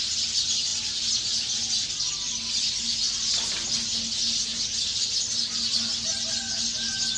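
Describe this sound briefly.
Dense, continuous high-pitched chattering of a large flock of birds calling together in the trees.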